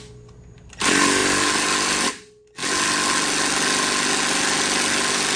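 Cordless impact gun hammering a 14 mm flywheel nut tight on a 49cc 139QMB scooter engine. A brief blip comes first, then two steady runs: one of about a second and a half, and after a short pause a longer one of about three seconds.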